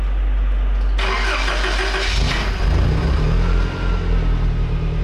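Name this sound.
car engine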